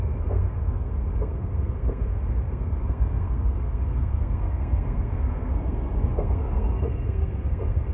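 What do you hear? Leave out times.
A train's cars rolling past on the rails.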